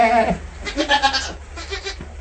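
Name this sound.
goat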